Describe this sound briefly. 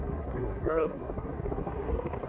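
Road and wind noise of a car driving along.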